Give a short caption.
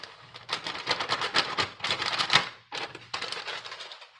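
Plastic bag of shredded cheese crinkling and rustling as it is shaken out and handled.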